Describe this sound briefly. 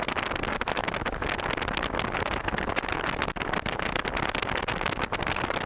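A moving car's wind and road noise, filmed near the car's side window: a loud, steady rush that runs on without a break.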